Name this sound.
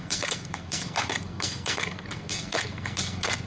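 airsoft pistol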